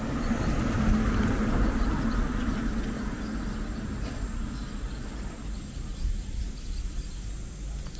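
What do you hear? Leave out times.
Outdoor insects keep up a steady high-pitched drone.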